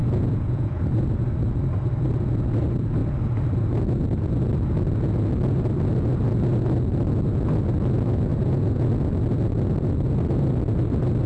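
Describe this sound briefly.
Steady, loud low rumble of outdoor noise on a nest-camera microphone, even throughout, with no separate calls or knocks.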